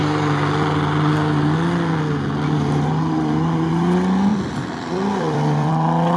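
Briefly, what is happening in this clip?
Jeep Wrangler Rubicon's engine pulling hard through sand.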